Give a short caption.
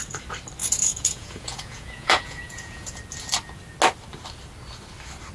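Leather business card holders with metal snap fasteners being handled: a few sharp clicks and light rustles.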